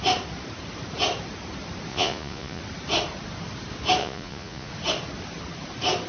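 Kapalbhati pranayama breathing: short, forceful exhalations through the nose, driven by pulling the belly in, at a steady pace of about one a second, eight in all. Each is a brief puff of air.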